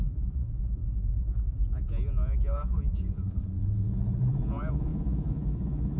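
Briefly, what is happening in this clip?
A vehicle engine pulling through soft dune sand, heard from inside the cab.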